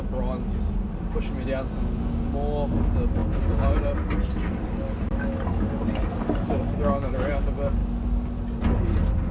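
Excavator engine and hydraulics heard from inside the cab: a steady low diesel drone, with a hydraulic whine that shifts in pitch as the boom and bucket move. Occasional knocks are heard, from concrete chunks being moved.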